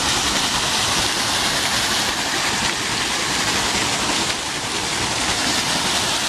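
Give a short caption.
Water pouring steadily over a wooden mill wheel and splashing down into the channel below.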